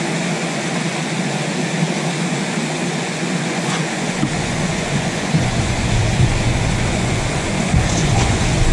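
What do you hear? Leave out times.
Steady outdoor wind-and-water noise on an open boat deck.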